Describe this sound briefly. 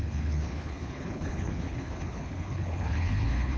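City buses driving past close by: a low rumble with tyre noise as an articulated bus passes. After a cut, another bus rounds the bend.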